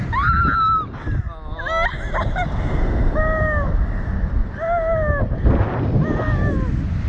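Two riders on a reverse-bungee slingshot ride shrieking and laughing in a string of high, arching cries, one about every second, while the wind rushes over the on-board microphone with a low rumble.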